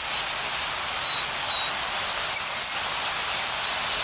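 Nature ambience: a steady, even hiss with short, high bird chirps coming every second or so. The loudest pair of chirps falls a little under three seconds in.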